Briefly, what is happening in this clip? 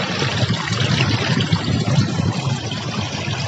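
Water running and trickling over small drops in a stepped stone garden channel, a steady splashing with a low, uneven rumble underneath.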